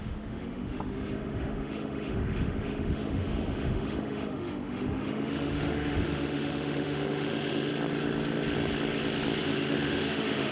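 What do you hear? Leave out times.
Light gyrocopter's engine and propeller running and growing louder.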